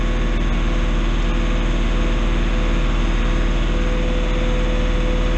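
New Holland TN70 tractor's diesel engine running steadily, heard from inside the cab, with a constant whine riding over it. The level drops abruptly near the end.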